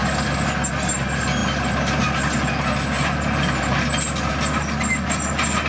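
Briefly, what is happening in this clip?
Komatsu D41PX crawler bulldozer running steadily under load as it pushes red gravel and soil, its diesel engine with the rattle and clatter of its steel tracks.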